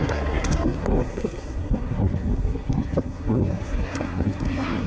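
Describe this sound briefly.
A de Havilland Chipmunk vintage trainer flying overhead, its single propeller engine droning steadily.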